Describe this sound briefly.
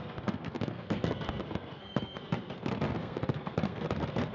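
Aerial firework shells bursting in rapid, overlapping succession: a dense, continuous string of bangs and crackles with a deep rumble underneath.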